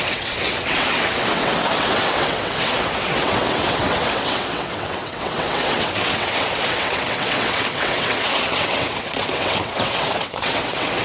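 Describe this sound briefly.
Brown masking paper crinkling and crumpling, with tape tearing off, as it is pulled off a freshly painted car body.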